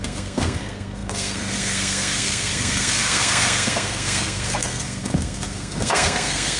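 Steady hiss under a low machine hum, with a few sharp knocks toward the end, the loudest about six seconds in.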